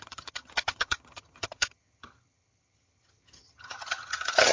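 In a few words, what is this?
keycaps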